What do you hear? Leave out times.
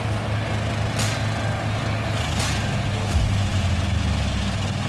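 Large whole-tree wood chipper running under load as a log is fed into it.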